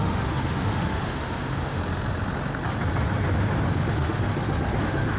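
Bitumen distributor truck's engine running steadily while it sprays prime coat, with a steady broad hiss over the engine.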